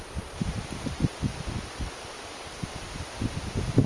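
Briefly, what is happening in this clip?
Wind gusting on the microphone: irregular low buffeting in bursts over a steady outdoor hiss.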